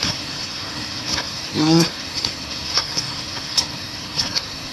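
Eating sounds: irregular sharp mouth clicks and smacks, about a dozen over the stretch, with a short low hum of a voice about two seconds in.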